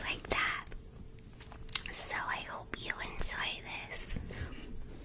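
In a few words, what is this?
whispering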